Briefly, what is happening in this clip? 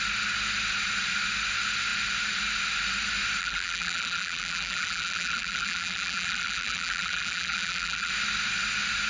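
Diamond DA40 NG's Austro AE300 turbo-diesel engine and propeller running steadily in flight, an even drone with a dense hiss of airflow over it.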